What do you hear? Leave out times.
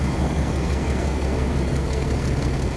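Railway locomotive running steadily at the platform.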